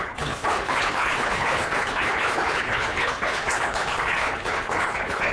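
Audience applauding: a room of people clapping, starting all at once.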